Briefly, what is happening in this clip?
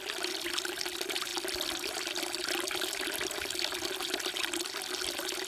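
Water falling into a stone temple water trough, a steady, unbroken splashing trickle.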